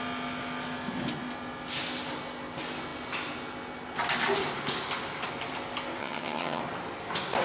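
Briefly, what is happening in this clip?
ZV-720 powder packing machine running.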